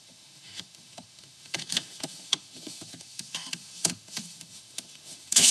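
Plastic wiring-harness connector and clip clicking and rattling as a flathead screwdriver pries it off its mount on the metal dash frame: irregular small clicks and knocks, with one louder, brief noise near the end as it comes free.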